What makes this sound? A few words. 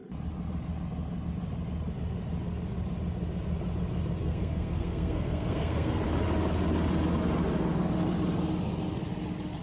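train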